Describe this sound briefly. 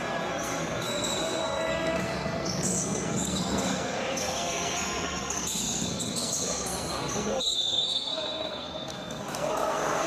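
Basketball game sounds in a large indoor hall: the ball bouncing on the court amid players' and spectators' voices, all echoing in the hall.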